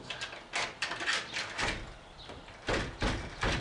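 Metal door chains being latched and the door tugged against them: a quick run of light metallic clicks and rattles, then three heavier knocks near the end as the door is pulled against the chains.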